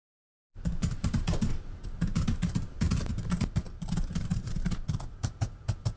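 Rapid typing on a keyboard, a quick irregular run of key clicks that starts about half a second in.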